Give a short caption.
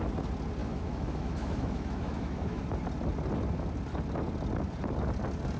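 Class 08 diesel shunter's English Electric six-cylinder engine running steadily under way.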